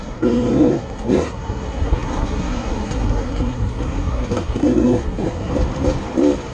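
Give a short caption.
Dirt bike engine running under changing throttle as it is ridden along a rough dirt trail, its revs rising and falling again and again.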